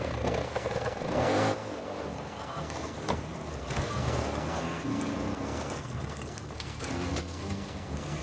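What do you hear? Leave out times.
Motor vehicle engines running: a dirt bike's engine revving, with four-by-four engines running.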